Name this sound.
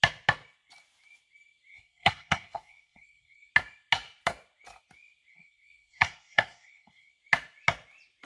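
mallet and chisel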